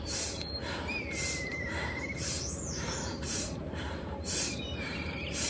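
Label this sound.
breathing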